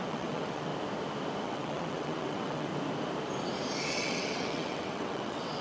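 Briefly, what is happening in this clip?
E6 series Akita Shinkansen Komachi train running slowly along the platform toward the waiting E5 for coupling: a steady rumble and hum.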